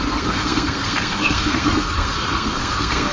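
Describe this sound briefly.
A steady, even mechanical drone, like a distant motor running, with a few short high chirps scattered over it.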